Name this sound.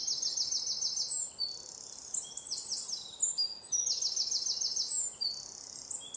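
birdsong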